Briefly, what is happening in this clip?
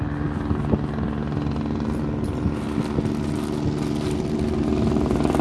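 Helicopter flying over.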